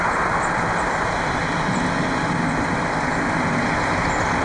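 C10 steam tank locomotive starting off slowly, with a steady hiss of steam from its open cylinder drain cocks.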